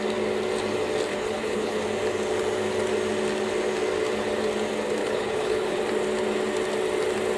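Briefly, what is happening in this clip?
HO-gauge model train with an EF64 electric locomotive and 115-series cars running on the track.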